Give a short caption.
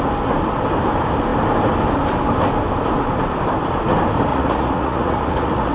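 Interior running sound of a JR East E501 series electric train at speed, heard inside a motor car: steady rumble of wheels on rail with a held whine from the Siemens VVVF-driven traction motors, and a few clicks from the track.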